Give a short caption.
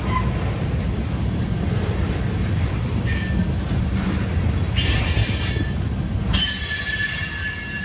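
Loaded ethanol tank cars of a freight train rolling past on the rails, a steady low rumble of wheels on track.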